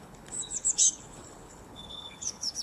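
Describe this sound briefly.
Small songbird chirping.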